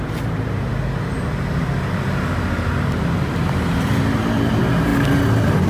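Yamaha Xabre's single-cylinder 150 cc engine idling steadily through a fitted first-generation Suzuki Satria muffler, getting gradually louder toward the end.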